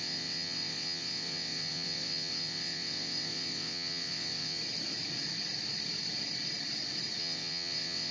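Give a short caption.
Axis automatic milling machine running as its cutter mills the grooved pattern into a steel tea-processing roller: a steady high-pitched whine over an even mechanical hum.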